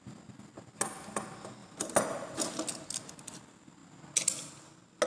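Sharp metallic clicks and knocks from a copper-tube refrigerant line with brass flare fittings, filter drier and solenoid valve being handled on a wooden table, in irregular clusters with the loudest knocks about a second in and near the end.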